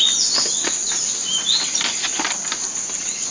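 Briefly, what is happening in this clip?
A steady high-pitched drone of forest insects, with short bird chirps.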